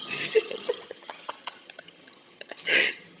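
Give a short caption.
A person's short breathy snorts and wheezes, several in a row.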